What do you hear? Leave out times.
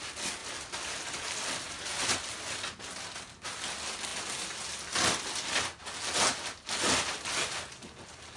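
Plastic packaging rustling and crinkling in irregular bursts, with a few sharp crackles: a poly mailer being opened and a hoodie pulled out of its clear plastic bag.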